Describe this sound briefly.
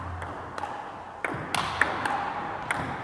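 Table tennis rallies: the ball clicks back and forth between rubber paddles and the table in quick runs of hits, echoing in a large gym hall.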